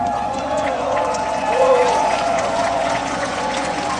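A large audience's crowd noise, many voices together at once, during a pause in the speaker's speech, with one voice standing out briefly about two seconds in.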